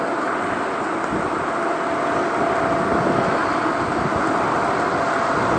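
ChS4 AC electric locomotive hauling a passenger train on approach, a steady droning whine that grows slowly louder. A few low knocks come near the end.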